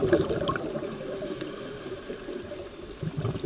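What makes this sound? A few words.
scuba bubbles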